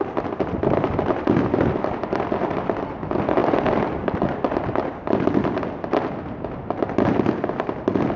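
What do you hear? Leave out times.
Fireworks display: aerial shells bursting in a dense, continuous run of bangs and crackling.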